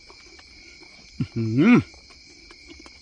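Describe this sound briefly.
Steady chirring of night insects such as crickets.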